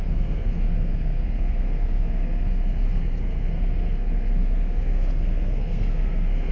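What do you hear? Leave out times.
Steady low engine and tyre rumble of a car driving along a paved road, heard from inside the cabin.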